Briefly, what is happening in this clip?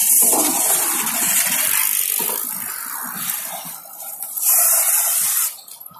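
Rushing noise of riding a bicycle along a concrete path: tyres rolling and air rushing past the microphone, with a few surges.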